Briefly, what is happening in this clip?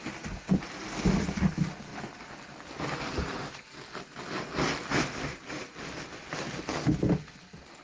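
Ears of corn in the husk tumbling out of a woven plastic sack into a plastic tub. The sack rustles and the ears knock against each other and against the tub in irregular clusters.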